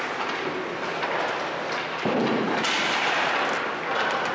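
Ice hockey practice in an echoing rink: a steady clatter of skates, sticks and pucks, with a sudden loud bang about two seconds in and a harsher, brighter clatter from about three seconds.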